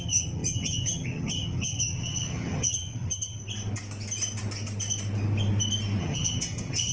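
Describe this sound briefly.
Bulbul fledgling calling almost without pause in rapid, short, high chirps while being hand-fed fruit: the begging calls of a young bird. A steady low hum runs underneath.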